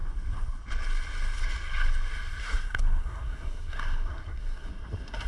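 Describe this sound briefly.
Wind buffeting the microphone during a descent on snow.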